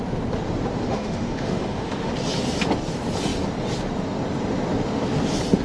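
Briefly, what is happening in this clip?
Low, steady rumble of a Toyota Tundra TRD Pro pickup rolling slowly over a rough dirt trail, heard from inside the cab.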